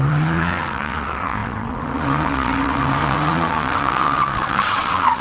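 Nissan 370Z's 3.7-litre V6 revving up and down while the car drifts in circles, its rear tyres spinning and squealing continuously on the tarmac. The squeal grows louder toward the end.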